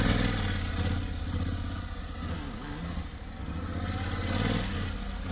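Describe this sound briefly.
Honda NC750S DCT's parallel-twin engine revving up and dropping back again and again as the motorcycle is ridden through tight cone turns.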